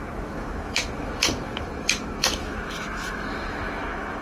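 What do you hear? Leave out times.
Staplers firing staples into a small wood block.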